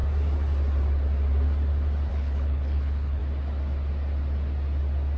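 Steady low rumble with an even hiss above it, from the cruise ship Norwegian Pearl under way. The sound starts abruptly and cuts off near the end.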